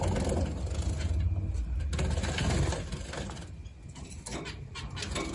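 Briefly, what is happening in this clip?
Gouldian and zebra finches splashing and fluttering in a plastic clip-on bird bath, in many short bursts, with scattered finch chirps.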